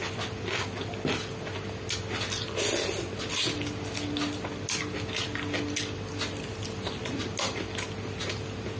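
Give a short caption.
Close-up sounds of a person eating water-soaked rice and chicken curry by hand: chewing and mouth smacks with many small irregular clicks.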